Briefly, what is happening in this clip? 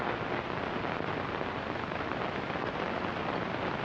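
Steady hiss and crackle of an early-1930s optical film soundtrack.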